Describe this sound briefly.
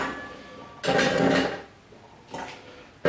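Ice cubes clattering as they are taken from a metal ice bucket and dropped into a metal cocktail shaker tin, in three bursts.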